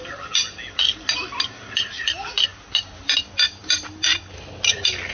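A spoon clinking again and again against a metal cooking pot and plate while brown stewed goat liver is dished out. The sharp, ringing clinks come irregularly, about three a second, and stop shortly before the end.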